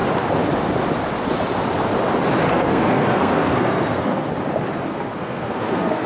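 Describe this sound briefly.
Sea surf washing onto a flat sandy beach, rising and falling in slow swells.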